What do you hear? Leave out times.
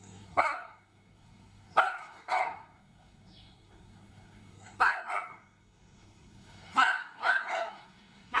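A dog barking: about a dozen short barks, some single and some in quick pairs or threes.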